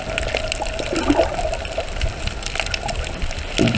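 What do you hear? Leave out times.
Underwater sound picked up by a camera in its waterproof housing: a steady low rush of moving water with constant fine crackling, and a few short bubbly gurgles.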